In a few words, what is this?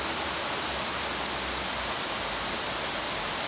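hiss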